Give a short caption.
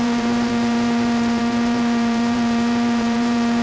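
RC model airplane's motor and propeller heard from a camera on board the plane: a loud, steady drone holding one pitch, the throttle held constant in cruising flight.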